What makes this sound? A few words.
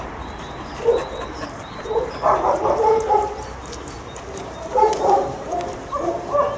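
dog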